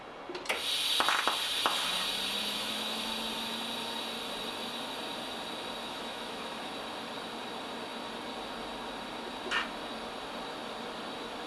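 TIG welding arc striking about half a second in with a sharp crackle, then a steady hiss as the weld runs along the stainless steel ring. A short crackle comes near the end.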